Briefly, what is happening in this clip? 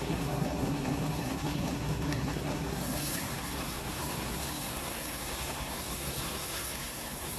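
Engine driving a homemade bandsaw mill, running steadily as a teak log is fed through the blade.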